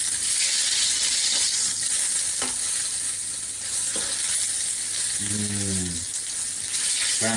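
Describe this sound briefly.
Duck breast fillet sizzling steadily as it sears skin-side and sides in hot lard and butter in a frying pan, turned now and then with metal tongs. This is the sealing stage before the duck goes into the oven.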